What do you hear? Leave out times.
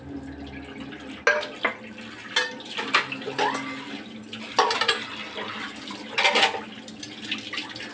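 Refined cooking oil being poured into an iron wok, with irregular glugs and splashes over a steady liquid rush.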